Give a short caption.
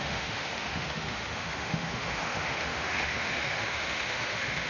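OO-gauge model train, a Hornby Lord Nelson and King Arthur double-heading a rake of coaches, running on the layout track: a steady rolling hiss of wheels and motors that swells and fades several times as the train passes.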